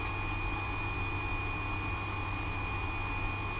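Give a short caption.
Wet-rotor circulation pump on a Laddomat 21 wood-stove charging unit running steadily: a low electric hum with a thin high whine over it, and a few faint clicks.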